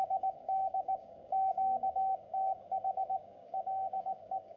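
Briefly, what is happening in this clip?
Morse code received on a Soda Pop single-band 40 m CW transceiver: a steady mid-pitched tone keyed in dots and dashes over a band of receiver hiss.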